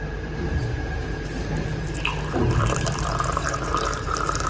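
Freshly heated water being poured into a glass over a green tea bag: a steady splashing, filling stream that stops shortly before the end.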